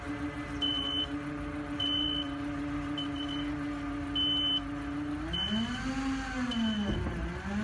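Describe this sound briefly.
A 2-ton hook-lift garbage truck's engine and hydraulic hook-arm system run steadily under load with a humming drone while the arm unloads the bin.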